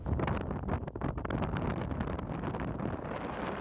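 Gale-force wind of at least 40 mph buffeting a phone's microphone: loud, gusty, unbroken wind noise with a constant low rumble and rapid flutters.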